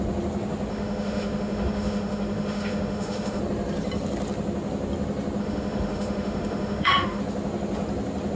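A glass bowl clinks once, sharply and with a short ring, about seven seconds in, as chopped green chillies and ginger are tipped from it into a pot of curry. A steady low hum runs underneath, with a few faint taps.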